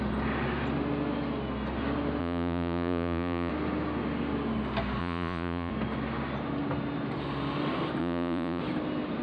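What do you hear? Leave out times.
Motor grader's diesel engine running under load while the hydraulic control levers are worked.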